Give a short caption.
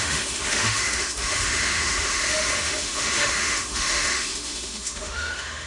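Tormach 1100MX CNC mill spindle running at 1200 RPM while it rigid-taps M8 form-tap threads in aluminium, with flood coolant splashing steadily over the part.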